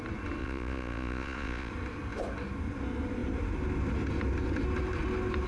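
Yamaha FZS motorcycle on the move, its engine and wind making a steady low rumble, with a faint tapping from the front disc brake now and then.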